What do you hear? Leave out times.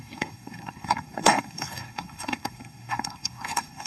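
Clicks and light rattling of a hard plastic precision screwdriver-set case being handled and opened.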